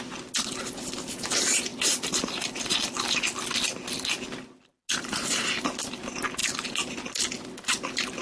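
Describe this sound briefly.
Close-miked chewing of crispy rice-battered fried chicken: a dense run of irregular crunches and crackles.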